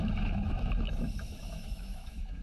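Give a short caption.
Scuba diver breathing through a regulator underwater in a cage.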